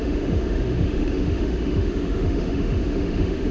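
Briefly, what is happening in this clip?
Steady low rumble of a vehicle driving slowly along a snow-packed street, heard from on board: engine and tyre noise.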